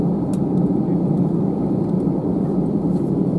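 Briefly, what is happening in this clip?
Cabin noise inside an Airbus A320-214 taxiing after landing: a steady low rumble from its CFM56 engines at taxi power and the airframe rolling along the taxiway.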